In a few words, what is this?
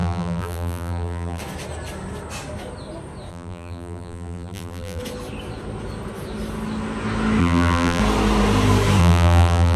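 vehicle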